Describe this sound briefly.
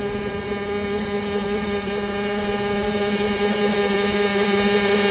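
O.S. .25 two-stroke glow engine of a radio-controlled airboat running at high revs, turning its propeller.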